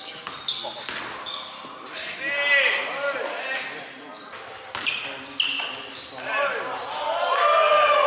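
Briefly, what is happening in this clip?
Pickup basketball on a hardwood gym floor: a basketball bouncing and sneakers squeaking in short bursts, with players calling out, all echoing in a large hall.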